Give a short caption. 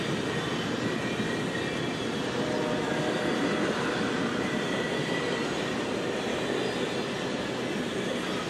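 A long train of steel passenger cars rolling past at speed: a steady rumble and clatter of wheels on the rails.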